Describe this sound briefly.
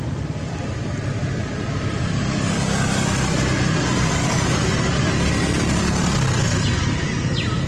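Steady road traffic noise from motor vehicles running by, with a low engine rumble throughout.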